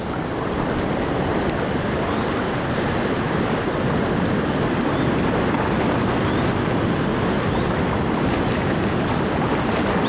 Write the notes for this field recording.
In the fishing port, Waves, Zoom H2n MS+XY